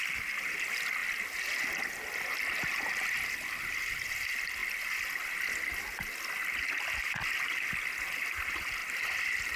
Val Rosandra. Underwater - Val Rosandra.
Underwater recording of the river Rosandra.